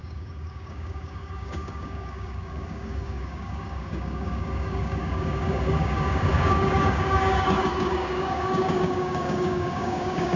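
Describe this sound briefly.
An iron-ore freight train passing.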